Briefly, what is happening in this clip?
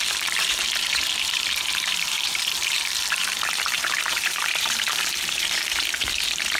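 Breaded pork cutlets (tonkatsu) deep-frying in hot oil.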